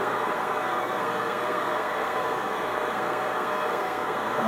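Steady rushing room noise with a faint thin steady tone. Near the end a woman hums one low, slightly falling note for about a second.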